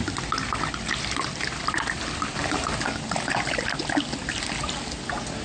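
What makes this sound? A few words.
pouring water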